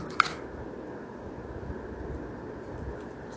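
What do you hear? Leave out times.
Small sticky clicks and crackles of slime being pinched and pulled from a small plastic jar.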